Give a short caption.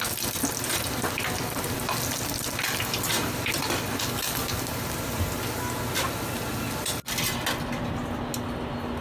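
Small fish deep-frying in a pan of hot oil: a dense, steady crackle and sizzle of popping bubbles.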